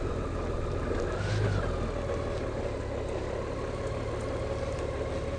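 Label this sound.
motorcycle engine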